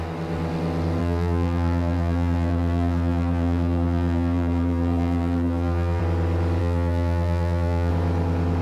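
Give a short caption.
Paramotor engine and propeller at full throttle for takeoff, steady and loud through the launch run and climb-out after revving up.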